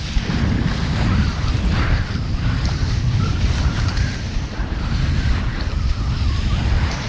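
Wind buffeting the microphone of a kiteboarder's body-mounted camera, a heavy steady rumble, over the hiss and splash of the board skimming across choppy water.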